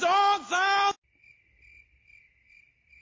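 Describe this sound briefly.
Crickets chirping in an even, steady rhythm of high chirps, the classic awkward-silence effect.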